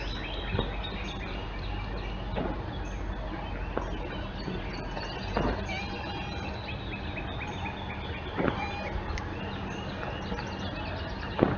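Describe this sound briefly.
Small birds chirping in short repeated calls over steady background noise.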